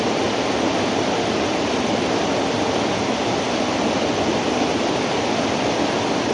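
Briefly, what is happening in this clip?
Steady rush of river water flowing over shallow riffles, an even, unbroken noise.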